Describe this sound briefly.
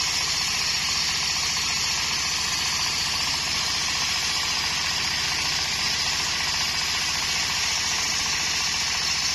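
Stationary diesel engine running steadily, driving a homemade circular sawmill cutting coconut palm wood.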